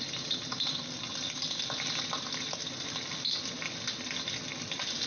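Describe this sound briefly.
Marinated, cornflour-coated chicken slices shallow-frying in hot oil in a wok, a steady crackling sizzle.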